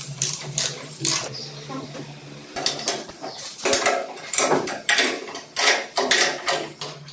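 Wrench clicking and clinking on metal as the engine's mounting bolts are tightened to the steel buggy frame, in irregular short runs that grow busier in the second half.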